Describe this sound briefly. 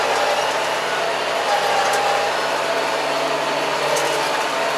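Tractor engine running steadily under load, heard from inside the cab, as it drives a rotary tiller through tall weeds.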